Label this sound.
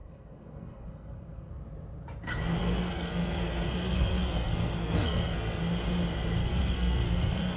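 drone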